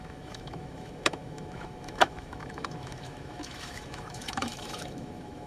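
Plastic classifier sieve being handled and lifted out of a water-filled bucket, with water sloshing and dripping. Two sharp plastic clicks come about a second apart, the second the loudest, and a few softer knocks follow later.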